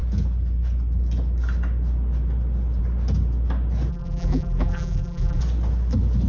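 Scattered small clicks and rustles of a puppy and its toys moving about on a playpen mat, over a steady low hum, with a soft thump a little after five and a half seconds in.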